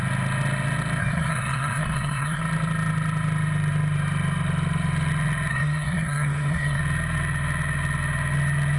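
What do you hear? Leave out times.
Motorcycle engine running steadily under way, heard close from the bike itself, its pitch rising and falling several times with the throttle.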